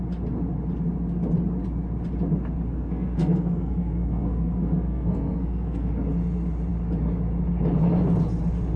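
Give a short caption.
Cabin noise inside a Nuriro electric multiple-unit passenger train on the move: a steady low rumble of wheels on rail, with scattered sharp clicks and knocks.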